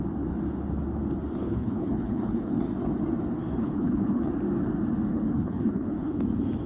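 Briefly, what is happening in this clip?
Miniature ride-on train running along its track, a steady low rumble of the cars and wheels on the rails.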